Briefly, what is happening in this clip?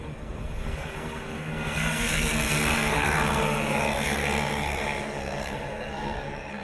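Four glow-plug piston engines of a 1:10-scale RC Lockheed Super Constellation running at takeoff power on the takeoff roll.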